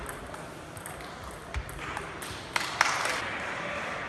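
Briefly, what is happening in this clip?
Table tennis rally: the celluloid ball clicks sharply and irregularly off the bats and the table. A few heavier low thuds break in.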